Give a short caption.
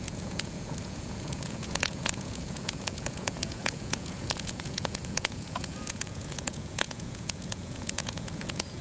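Wood campfire burning: a steady low rush of flame with frequent sharp crackles and pops from the burning logs.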